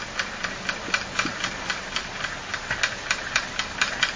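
Linemar J-5322 tinplate vertical-boiler model steam engine running: a quiet, steady ticking at about five to six ticks a second, a little louder near the end.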